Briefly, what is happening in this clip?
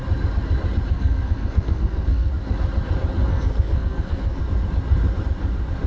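Steady low rumble and hum of a standing Amtrak passenger train with its diesel locomotives idling.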